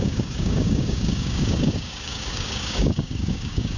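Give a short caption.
Wind buffeting the microphone.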